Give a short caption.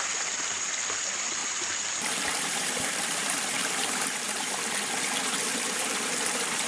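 Stream water rushing and splashing over a small drop, a steady loud rush.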